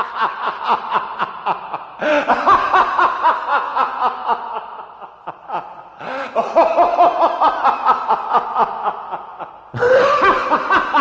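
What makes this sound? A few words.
laughter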